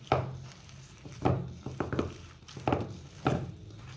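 A hand squeezing and kneading mashed boiled potato with green chillies and spices in a bowl: soft squelching presses, each with a low thump, about five in all.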